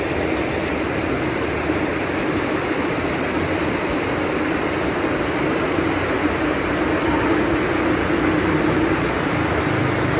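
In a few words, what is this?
vehicle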